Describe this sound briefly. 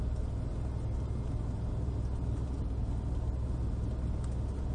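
Motorhome driving along a highway, heard from inside the cab: a steady low rumble of engine and road noise.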